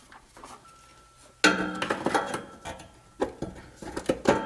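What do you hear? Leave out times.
Pliers and a metal retaining clip clicking and clinking against the parking-brake cable end and its steel bracket as the clip is worked on. The sound is a series of sharp metallic taps.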